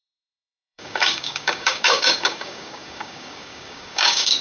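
Silence for about a second, then a run of short clicks and light knocks as a small metal carburetor is handled and slid onto its mounting studs against the plastic isolator block, with a few more clicks near the end.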